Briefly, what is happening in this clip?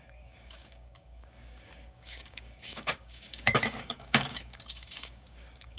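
A tablespoon clinking and scraping against a glass jar as dried elderberries are scooped out, with the rattle of glass jars being handled.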